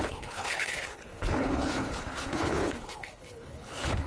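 Surron Light Bee electric dirt bike riding over wooden jump ramps: a motor whine that dips and rises in pitch, tyre noise on the ramps, and three heavy thuds as the wheels strike and land, the loudest near the end.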